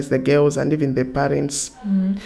Sinazongwe Primary, Senior Teachers Office, Sinazongwe, Zambia - Expectations on girls...
Over the 50 years since it was established, the school didn’t have one female head teacher… Mrs Chilowana Senior Teacher tells us. In the main part of the interview, we ask Mrs Chilowana to describe for us the social expectations on girl and boy children in the rural community... Mrs Chilowana has been in the teaching services for 25 year; the past 10 years as a Senior Teacher at Sinazongwe Primary/ Secondary School.
the entire interview can be found here: